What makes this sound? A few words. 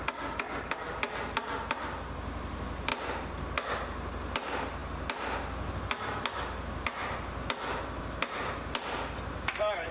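hammer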